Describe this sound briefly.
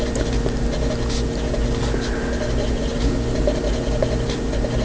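Derwent Drawing coloured pencil scratching on paper in short shading strokes, over a faint steady hum.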